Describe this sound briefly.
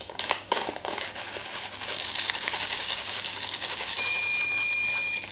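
Plastic packet of sunflower seeds rustling and crinkling in the hands.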